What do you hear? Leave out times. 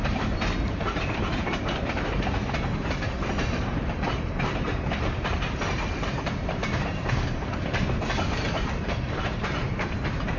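Freight train cars rolling past: a steady rumble and clatter of steel wheels over the rail joints.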